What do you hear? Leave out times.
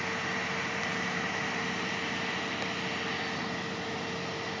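Large Manitowoc crawler crane's diesel engine and hydraulics running steadily under load during a heavy lift, with a steady high whine over the engine drone.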